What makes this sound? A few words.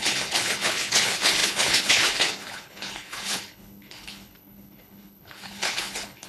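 paper packet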